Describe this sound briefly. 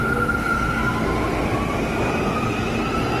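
R179 subway train in an underground station: a steady rumble.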